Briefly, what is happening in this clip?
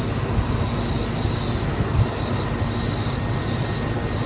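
Cicadas calling in the trees.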